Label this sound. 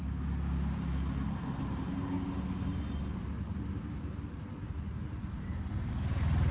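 motorcycle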